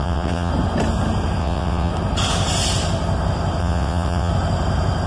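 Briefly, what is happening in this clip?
EMD GP30 diesel locomotive running with a steady low engine rumble as it approaches slowly at a distance.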